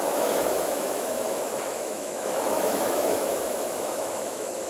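Rowing machine's fan flywheel whooshing with each stroke, swelling and easing about every two and a half seconds.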